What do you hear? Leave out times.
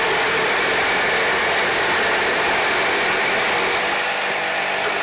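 Two cordless reciprocating saws with carbide-tipped blades running flat out, sawing through 2-inch schedule 304 stainless steel pipe in a steady, loud grinding rasp. The blades are working hot through the steel.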